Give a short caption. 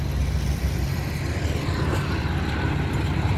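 A motor vehicle engine running, with a steady low hum.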